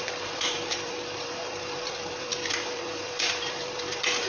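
Vegetable peeler shaving the tough outer layer off an artichoke's stem and base: a handful of short, sharp clicks at uneven intervals, the strongest a little past the middle and near the end.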